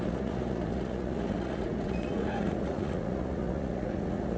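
Singapore MRT train running, heard from inside the carriage: a steady low rumble with an even hum. There is one sharp click near the end.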